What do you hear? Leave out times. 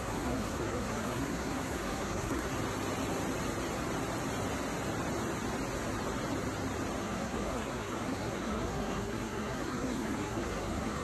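Machinery of a PET bottle washing and drying line running steadily: a dense rushing noise from the motors, dryer and screw conveyor, with a low motor hum.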